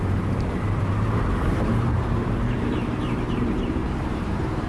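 Street ambience: steady traffic noise, with a few short bird chirps about three seconds in.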